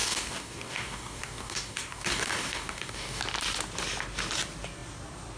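Clear plastic product bag crinkling in short, scattered crackles as it is handled, thinning out near the end.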